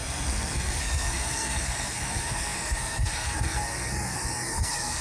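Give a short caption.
Lego Technic golf cart, driven by ten Lego L motors, running its drivetrain under load while it drags a plastic tray of paving bricks over a carpet runner: a steady hiss-like whirr and scrape, with a few low knocks.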